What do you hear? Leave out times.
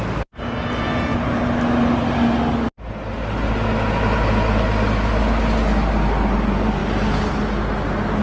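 Highway traffic: large passenger coaches and trucks passing close by, engines running and tyres on the road, with motorbikes among them.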